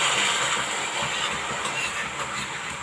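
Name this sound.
sizzling caramel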